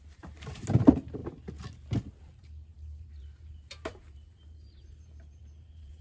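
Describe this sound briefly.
Split oak firewood knocking and clattering as pieces are stacked by hand in a wire-caged tote: a handful of separate wooden clunks.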